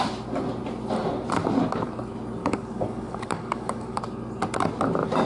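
Scattered light clicks and taps of metal tongs and a knife against a wooden cutting board and a china plate as a grilled filet mignon is sliced and lifted onto the plate, with a louder scrape near the end.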